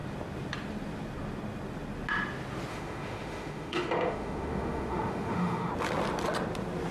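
Metal offset spatula clinking against a ceramic dish and a glass mixing bowl: a handful of sharp clinks, the loudest and most ringing about two seconds in, with small clusters past the middle and near the end.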